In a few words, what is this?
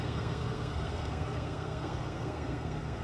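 machine hum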